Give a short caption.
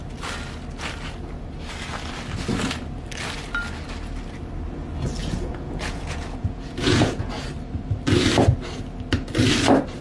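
Kitchen food-prep sounds.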